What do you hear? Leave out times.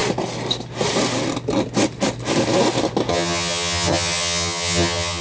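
Cardboard box being worked up off a tight styrofoam packing block: repeated irregular scraping and rubbing of cardboard on foam.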